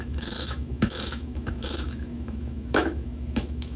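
Handheld tape runner drawn across the back of a small piece of cardstock in three short strokes, its gear mechanism ratcheting as it lays down adhesive. Two light clicks follow near the end.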